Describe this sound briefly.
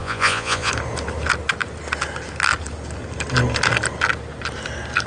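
Close handling noises: scattered clicks, scrapes and crinkling rustles.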